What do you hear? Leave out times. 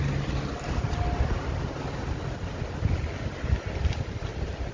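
Rumbling handling noise with a few sharp clicks and rustles as a bubble-wrapped cardboard parcel is moved and turned over by hand.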